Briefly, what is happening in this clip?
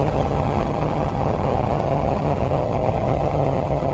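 Diesel-electric locomotives rolling slowly past at close range, their diesel engines running steadily, with the faint clatter of wheels on rail.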